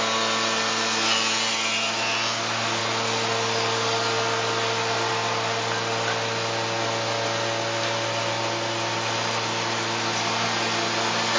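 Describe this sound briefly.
Soukup Crafter window machining centre cutting a timber window part: a rasping wood-cutting noise over the steady hum of the machine's motors.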